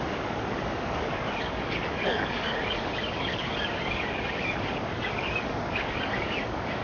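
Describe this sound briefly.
Steady rushing noise.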